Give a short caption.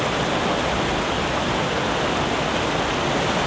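Mountain creek rushing through whitewater rapids over boulders: a steady, even rush of water.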